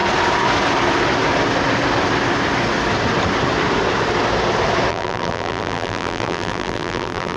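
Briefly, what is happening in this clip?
Traffic jam of trucks, buses and cars, heard close by with their engines idling. A steady low engine drone fills the first part.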